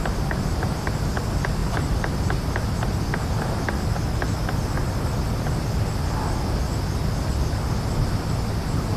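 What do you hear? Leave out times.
Paint being stirred in a gallon paint can with a stir stick.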